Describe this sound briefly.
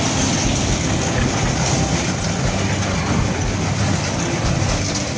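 Children's amusement-park ride train rolling past on its small ground-level track, its wheels making a steady, continuous rolling noise on the rails.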